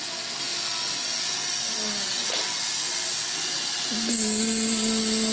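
Corded electric hair clippers switched on about four seconds in and buzzing steadily with one even pitch for about a second and a half, held against gathered long hair to start a head shave. Before that, a steady background hiss and a single sharp click about halfway through.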